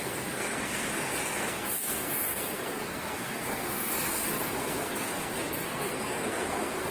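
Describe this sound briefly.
Union Pacific freight cars, boxcars and autorack car carriers, rolling past close by with a steady rumble and clatter of steel wheels on the rails.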